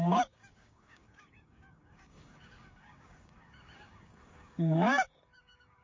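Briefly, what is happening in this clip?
Goose call blown by a hunter.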